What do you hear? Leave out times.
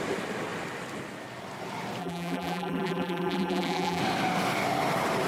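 Meitetsu electric commuter trains running past: wheels rolling on the rails with a steady whine that slowly falls in pitch.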